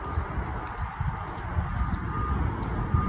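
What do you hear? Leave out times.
Footsteps on pavement and a low rumble of wind and handling on a moving phone microphone.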